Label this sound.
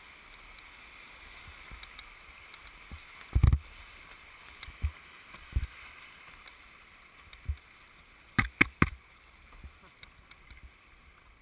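river rapid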